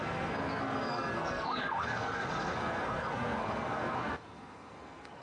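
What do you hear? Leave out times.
A siren sweeping up and down over a loud steady background noise.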